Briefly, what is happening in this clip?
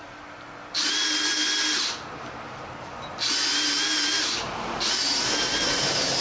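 DeWalt cordless drill turning the shaft of a pipe beading tool, rolling a bead into stainless steel tube.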